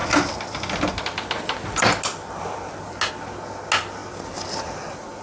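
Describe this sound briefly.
A wooden interior door being opened by its knob: a series of sharp clicks and knocks from the knob, latch and door.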